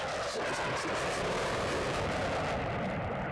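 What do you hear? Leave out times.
Loud jet roar from a Boeing EA-18G Growler's twin General Electric F414 turbofans on a fast pass.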